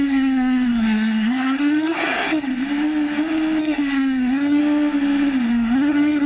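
Camion cross racing truck's engine running hard on a dirt track, heard from inside the cab; the revs dip and climb again several times. A short rushing noise about two seconds in.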